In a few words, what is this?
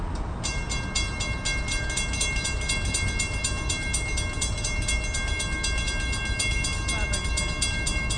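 crossing bell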